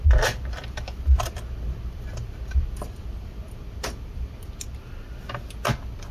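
Scattered sharp clicks and taps of a small screwdriver and screws on a laptop's plastic bottom cover as the last screws are driven back in. The loudest clicks come about half a second in, around one and a half seconds in, and again near six seconds.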